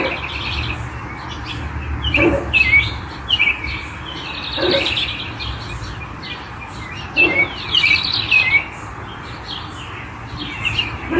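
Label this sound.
sparrow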